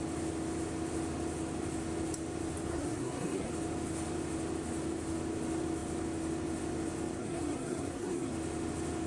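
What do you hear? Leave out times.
Steady electrical hum of TIG welding equipment running during silicon bronze TIG welding.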